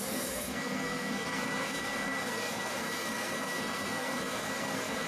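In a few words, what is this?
sander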